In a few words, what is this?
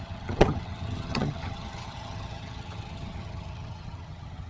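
truck engine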